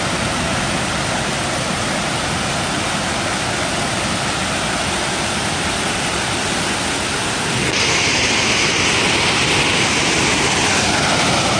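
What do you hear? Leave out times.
Rushing water of a man-made waterfall: the Bronx River pouring over a low stone dam in a steady churning roar.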